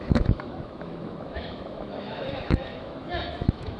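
Several sharp impacts over background voices: two close together near the start, a single one past halfway, and another near the end.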